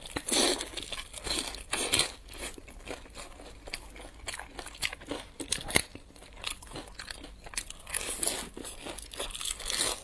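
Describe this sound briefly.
Close-miked biting and chewing of crisp deep-fried dumplings: an irregular run of crunches from the fried wrapper, with chewing between bites.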